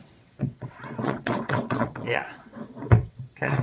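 Low, mumbled speech that forms no clear words, with one sharp knock or click about three seconds in, and a spoken word starting just before the end.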